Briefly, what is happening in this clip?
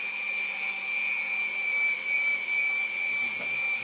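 Electric hand mixer running at a steady high speed, a constant high-pitched motor whine with its beaters whisking egg yolks and sugar as hot milk is poured in to temper them.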